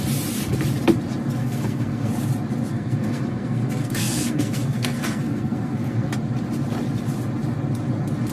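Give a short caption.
Cotton quilt blocks handled and pressed onto a fabric design wall: a few short, soft rustling swishes and light taps over a steady low hum.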